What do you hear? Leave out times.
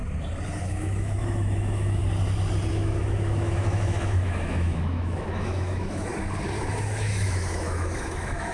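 Street traffic: the running of passing cars and heavier vehicles over steady road noise.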